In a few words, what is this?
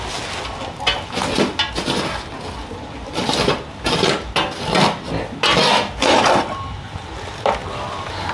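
clatter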